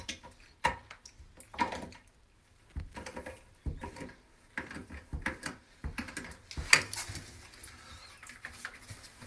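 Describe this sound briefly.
Irregular clicks, taps and knocks of plastic fill-valve parts and tools against the inside of a porcelain Toto toilet tank as a hand works the fill valve loose, in quick clusters with short pauses.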